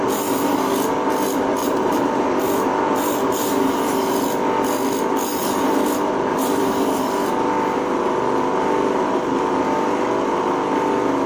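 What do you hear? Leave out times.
Small electric grinder running with a steady hum while an electric planer knife is pressed against its grinding wheel to sharpen the edge.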